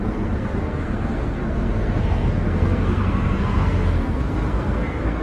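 A car driving past close by, its engine and tyre rumble swelling from about two seconds in and easing off near the end, over steady street traffic.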